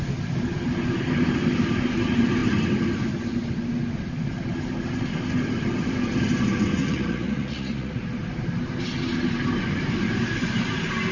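Passenger coaches rolling past a platform: a steady rumble of steel wheels on the rails.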